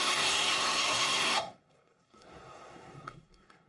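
Black+Decker cordless drill running at a steady speed, boring a hole into the edge of a plywood drawer box, then winding down with falling pitch after about a second and a half. A sharp thump near the end.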